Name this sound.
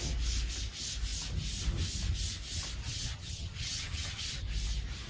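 chalkboard eraser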